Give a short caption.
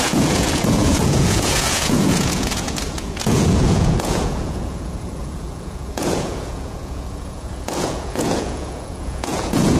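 Aerial firework shells bursting one after another: repeated loud bangs, with crackling and sputtering between them.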